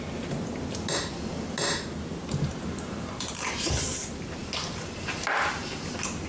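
Metal fork and spoon clinking and scraping against a plate while eating, several sharp clinks at uneven intervals with a longer scrape near the end.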